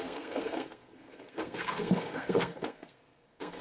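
Cardboard boxes scraping and rubbing as a large LEGO set box is slid out of a corrugated shipping carton, followed by a few light knocks of cardboard against cardboard about two seconds in and more rustling near the end.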